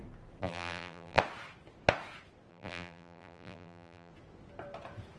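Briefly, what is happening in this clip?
Bread dough being kneaded by hand on a wooden table: short scraping, rubbing strokes as the dough is pushed and smeared across the wood.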